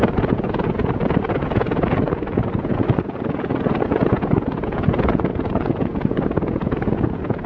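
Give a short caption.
Arno Silence Force VD40 40 cm fan running steadily on medium speed, its airflow buffeting the microphone as a steady rush of wind noise.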